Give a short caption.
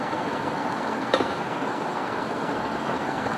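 Tatra 815 fire engine's air-cooled diesel idling steadily.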